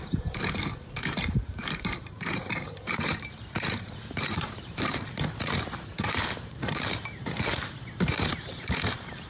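Long-handled garden tool chopping through weeds and soil by hand: a run of short swishing strikes, about two a second, hitting harder from about three and a half seconds in.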